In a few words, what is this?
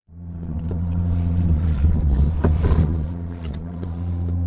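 boat motor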